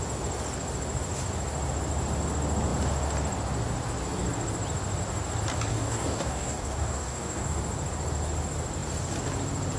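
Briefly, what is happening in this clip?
Steady high-pitched trilling of insects such as crickets.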